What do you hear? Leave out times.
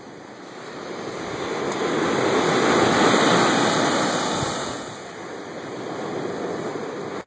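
Ocean surf breaking and washing up a sandy beach.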